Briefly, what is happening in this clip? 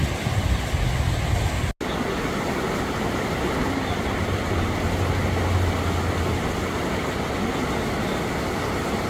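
Mountain stream rushing over granite rocks in small whitewater cascades: a loud, steady water roar.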